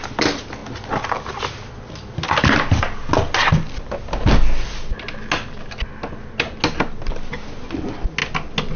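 Handling noise from an open metal desktop PC case being turned around and connected up: a string of knocks, clicks and clatters, with one heavier thump about four seconds in.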